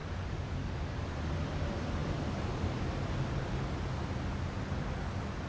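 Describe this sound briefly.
Wind buffeting the camera microphone: a steady low rumble with a fainter hiss above it and no distinct events.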